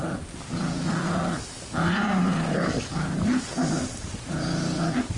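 Brittany spaniel puppy growling in play while it mauls a plush teddy bear: a run of short, low growls, about one a second.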